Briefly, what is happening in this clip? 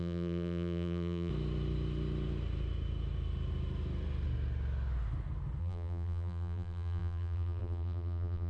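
Ducati Scrambler Desert Sled's L-twin engine running under way.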